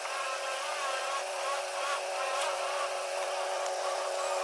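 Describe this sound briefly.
A steady mechanical whine holding one pitch.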